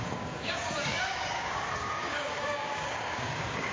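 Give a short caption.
Volleyball being struck during a rally in an echoing gym.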